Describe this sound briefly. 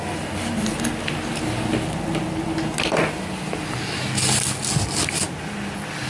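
Nearly quiet, with a few short rustles and clicks of cables being handled.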